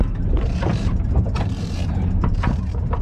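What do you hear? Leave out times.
Boat engine running steadily, with patches of hiss from wind or water and occasional sharp knocks.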